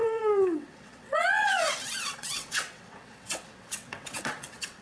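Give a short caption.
Three long, high-pitched wailing cries: the first falls in pitch.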